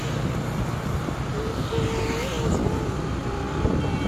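Steady engine and road noise from a vehicle travelling along a highway, with passing traffic; a short vehicle horn sounds faintly near the end.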